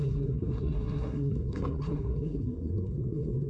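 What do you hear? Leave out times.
Water sloshing and pouring over a low, steady rumble, with scattered small clicks.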